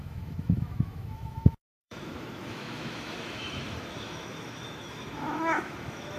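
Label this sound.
cat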